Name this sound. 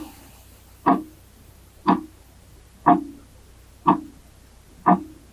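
clock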